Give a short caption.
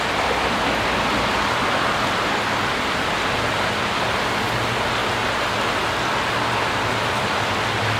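Shallow creek water rushing over a rocky riffle: a steady, even rushing noise.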